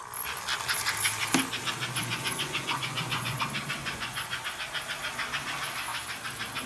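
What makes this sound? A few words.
toy train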